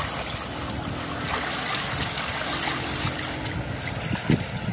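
River water splashing and lapping as a man swims through it.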